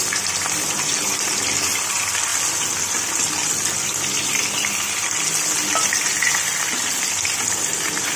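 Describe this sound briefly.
Rohu fish steaks sizzling steadily in hot mustard oil in a kadai, with a few faint clicks as a metal spatula turns them.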